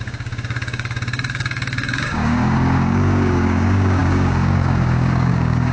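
An ATV engine running at low revs with an even pulsing beat. About two seconds in it cuts to a side-by-side UTV's engine, louder and steadier, working through deep mud.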